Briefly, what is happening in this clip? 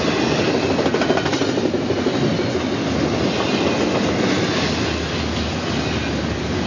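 A long freight train passing at speed: steel wheels rolling and clattering over the rail joints in a steady, continuous rumble, with faint high ringing from the wheels that comes and goes.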